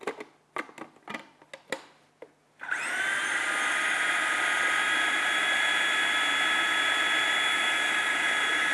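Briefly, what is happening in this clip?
A few light clicks.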